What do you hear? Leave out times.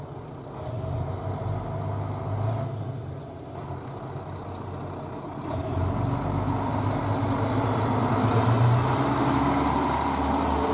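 Diesel railcar running as it rolls into a station.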